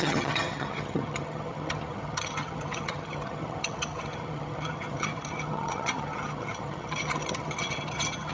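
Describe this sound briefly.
Aluminium skylight frame and metal swivel clip knocking and clicking together as they are fitted by hand.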